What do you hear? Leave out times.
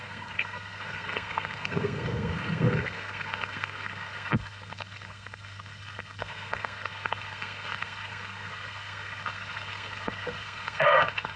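Soda being sucked through a straw.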